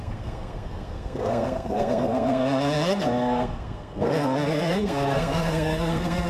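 KTM 125 SX's single-cylinder two-stroke engine revving hard under throttle while riding, its pitch wavering and climbing to a peak about three seconds in, then dropping off. After a brief lull it climbs again and holds a steady high pitch near the end.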